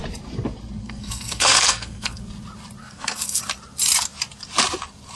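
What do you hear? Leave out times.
Clicks, knocks and crinkling of a bag being handled inside a Jeep's cabin.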